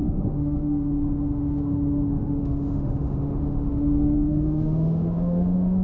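Ferrari 488 GTB's twin-turbo V8 with an aftermarket exhaust droning steadily at a light cruise, with road rumble underneath; the engine note rises slightly about four and a half seconds in as the car picks up a little speed.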